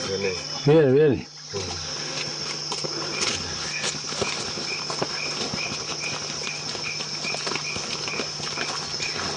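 Rainforest insects: a steady high-pitched drone, with a second, lower insect call pulsing about twice a second over it. Scattered light clicks of footsteps on the forest trail.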